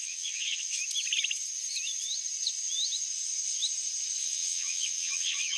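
Forest ambience: a steady high-pitched insect drone with many short bird chirps and twitters, getting busier near the end.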